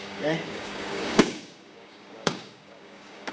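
Three sharp slaps of wrestlers' bodies and limbs hitting the mat as they scramble: the loudest about one and a half seconds in, then two weaker ones about a second apart.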